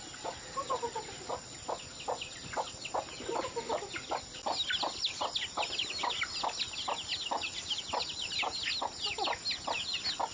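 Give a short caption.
Hens clucking and chicks peeping while they feed on rice scattered over concrete.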